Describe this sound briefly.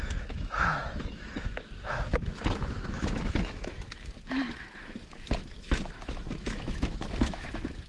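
Mountain bike ridden over a rocky trail: tyres rumbling over stone, with frequent sharp clicks, knocks and rattles from the bike, under a low wind rumble on the microphone.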